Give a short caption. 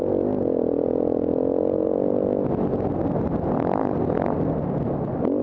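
KTM 350 Six Days' single-cylinder four-stroke engine being ridden hard, its revs rising and falling as the rider works the throttle and gears, with several short dips where the throttle is rolled off or a gear is changed.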